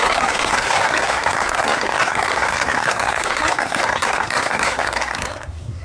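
Audience applauding, a dense patter of many hands clapping that stops near the end.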